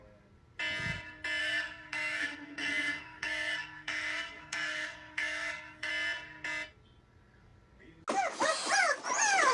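Smartphone alarm beeping in a steady pattern, about two beeps a second, for some six seconds, then stopping. After a short pause, a dog's high, sliding whines start in and carry on loudly.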